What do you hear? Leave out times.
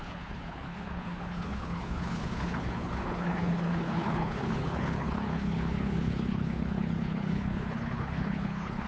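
Road traffic running along a city street.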